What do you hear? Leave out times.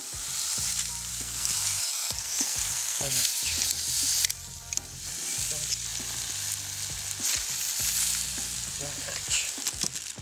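Steady sizzling hiss with many scattered crackles and pops.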